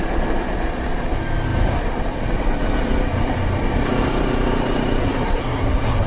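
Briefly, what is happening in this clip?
Kawasaki Versys-X 300's parallel-twin engine running under way.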